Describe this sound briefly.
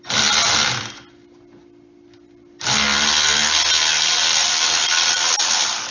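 Cordless electric ratchet running in bursts as it backs bolts out of a rear differential housing. There is a short blip.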